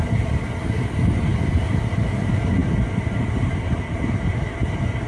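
Steady low rumble of room background noise, with a faint steady high-pitched tone running through it.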